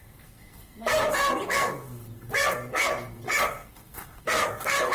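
A dog barking loudly and repeatedly, in short groups of two or three barks, then a faster unbroken string of barks near the end.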